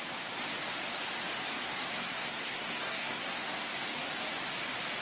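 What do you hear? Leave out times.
Heavy tropical downpour: rain falling hard and steadily, an even, unbroken hiss.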